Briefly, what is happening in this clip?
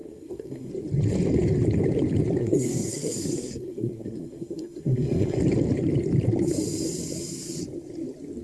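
A diver's breathing, heard underwater.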